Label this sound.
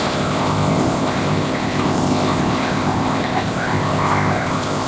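vehicle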